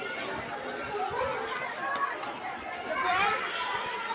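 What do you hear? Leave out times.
Many children's voices chattering and calling out at once.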